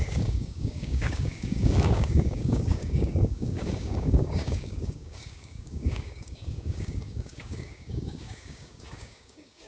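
Irregular low rumbling and knocking on a handheld camera's microphone from walking over a dusty path, with wind on the microphone; it is loudest in the first half and dies away near the end.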